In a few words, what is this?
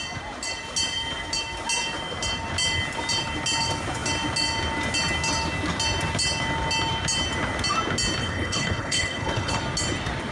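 crossing bell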